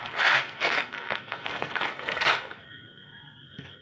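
Brown paper mailing envelope being pulled and torn open by hand: a series of crackling paper rips and rustles, loudest about half a second in and again near two and a half seconds, then quieter for the last second.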